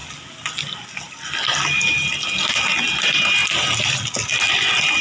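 A hand beating thick moong and urad dal batter in a bowl: wet squelching and slapping with soft clicks, growing louder about one and a half seconds in.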